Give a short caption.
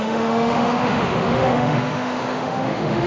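A pack of saloon race cars, Mercedes C63 AMGs and a Maserati among them, running together through a chicane. Several engines overlap loudly, their pitch rising again and again as they accelerate up through the gears.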